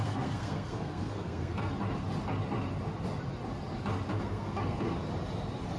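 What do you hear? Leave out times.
E257 series electric limited express train accelerating out of the station past the platform. Its wheels clatter over the rail joints in quick pairs and groups, over a steady rumble.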